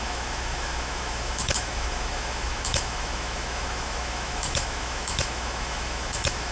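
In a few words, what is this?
computer mouse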